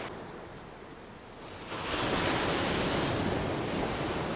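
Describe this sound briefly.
Mediterranean surf breaking and washing up a sandy beach. Each wave swells up and falls away.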